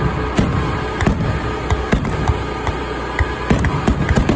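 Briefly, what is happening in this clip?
Aerial fireworks display: shells launching and bursting in a rapid, irregular string of bangs, coming thicker as the display builds.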